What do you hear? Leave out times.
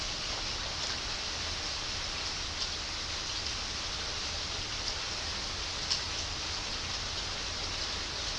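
Steady rain falling onto pool water and grass.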